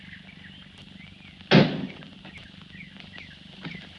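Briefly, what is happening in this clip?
A car drives up.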